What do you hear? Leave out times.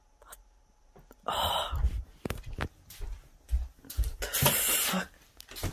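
Scattered short handling sounds of someone moving with a phone in a small room: breaths, rustles and knocks.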